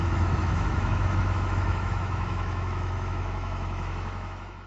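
A 2004 John Deere 5420 tractor's diesel engine runs steadily at low speed as the tractor drives forward, a deep, even engine note. The sound fades out near the end.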